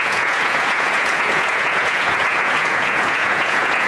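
Audience applauding steadily in a large hall, many hands clapping at once.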